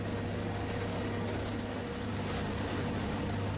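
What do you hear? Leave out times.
Swiss-built diesel rack railcar of the Pikes Peak cog railway running as it climbs, heard from inside the passenger cabin: a loud, steady drone with a deep hum and a few fainter steady tones above it.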